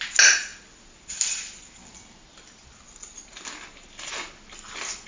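A sharp tap of a fork on a plate of salad about half a second in, then faint crunchy chewing of a mouthful of mayonnaise salad topped with crisp potato chip sticks.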